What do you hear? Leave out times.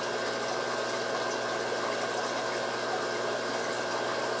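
Aquarium pump running steadily, with a constant hum and an even wash of moving water.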